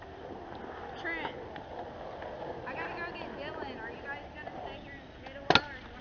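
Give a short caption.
Hard wheels rolling on concrete.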